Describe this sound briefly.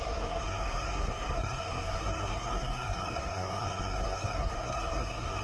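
BMW R 1200 GS flat-twin engine running at a steady cruise, mixed with heavy wind rush on the microphone behind the windscreen.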